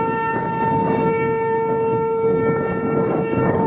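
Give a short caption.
Outdoor tornado warning siren sounding one long, steady, unbroken tone, its upper overtones fading in and out.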